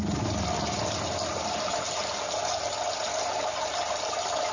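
Steady rushing background noise with a faint hum. A low handling rumble dies away over the first second.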